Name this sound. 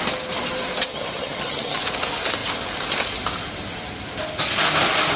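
circuit boards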